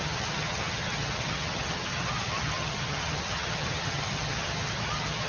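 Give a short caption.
Steady, even outdoor hiss.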